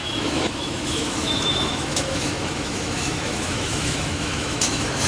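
Steady low rumble of street traffic, with a few short sharp clicks.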